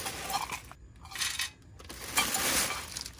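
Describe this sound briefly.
A run of sharp clinks and clatters of hard objects being handled.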